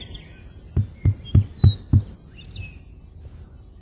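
A hand tapping on dry, sandy ground, five quick knocks about three a second starting about a second in, sounding the ground for a hollow spot. Faint bird chirps in the background.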